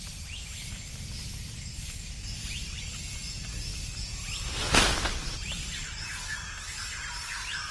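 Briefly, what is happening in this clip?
Forest ambience.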